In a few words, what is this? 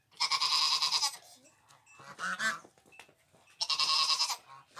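farm animal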